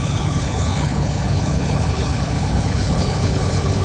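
Freight train passing close by: flatcars rolling over the rails with a steady low rumble, joined near the end by the running engine of a mid-train diesel locomotive as it draws alongside.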